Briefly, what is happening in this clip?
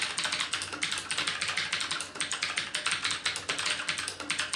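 Xenics StormX K5 mechanical keyboard being typed on fast and continuously, a dense stream of key clicks.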